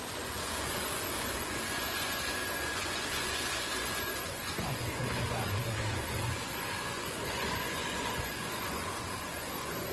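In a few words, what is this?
vacuum cleaner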